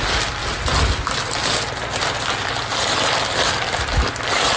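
Thin plastic packaging bag rustling and crinkling as it is torn open by hand and its contents pulled out, with a louder burst of crinkling near the end.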